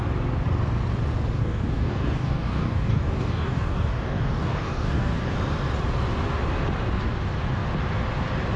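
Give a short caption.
Motorbike and scooter traffic heard from a moving motorbike: a steady, loud low rumble of engines and road noise that does not let up.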